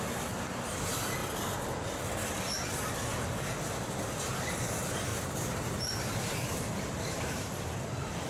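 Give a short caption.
CSX intermodal freight train's cars rolling across a steel girder bridge overhead: a loud, steady rumble and rattle of wheels on rail.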